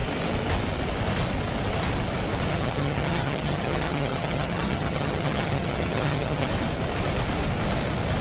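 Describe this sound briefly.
Mascletà firecracker barrage in full fire: a continuous rapid, dense run of loud firecracker explosions.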